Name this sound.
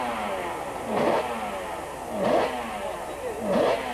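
motorcycle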